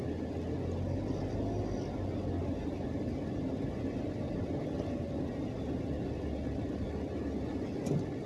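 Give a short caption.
Steady low rumble of a car's engine and tyres heard from inside the cabin while driving slowly.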